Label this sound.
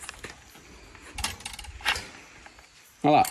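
fence wire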